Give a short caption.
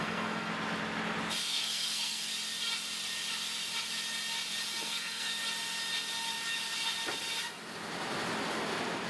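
Sawmill saw and machinery running and cutting timber: a steady mechanical hum and dense sawing noise.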